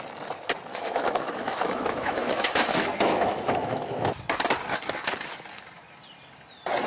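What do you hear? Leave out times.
Skateboard wheels rolling on concrete with many sharp clacks of the board hitting the ground during tricks.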